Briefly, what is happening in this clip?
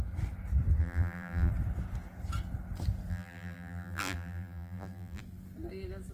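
Pickaxe and mattock blades striking hard, stony dry soil.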